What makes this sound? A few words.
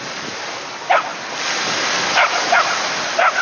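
dog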